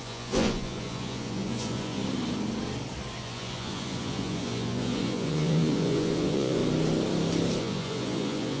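A single sharp knock less than half a second in. Then the low rumble of a passing motor vehicle, which swells midway and eases off toward the end.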